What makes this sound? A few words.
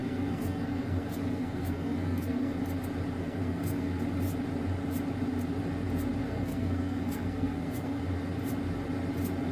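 machine hum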